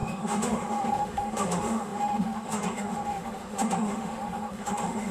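Water pouring steadily from a thin plastic tube onto a muddy toy tractor, splashing and running off, with a steady hum underneath.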